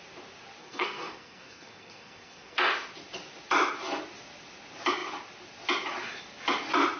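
Knives chopping bell pepper, the blades knocking down onto the cutting surface in about seven irregular sharp knocks and clicks that begin about half a second in.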